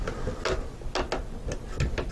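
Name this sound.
plastic parts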